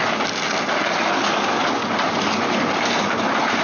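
Excavator bucket crushing and tearing through a fire-charred wooden house, with timbers splintering and cracking over and over.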